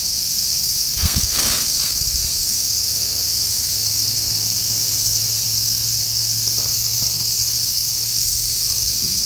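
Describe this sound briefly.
Steady high-pitched insect chorus, with a faint low hum underneath.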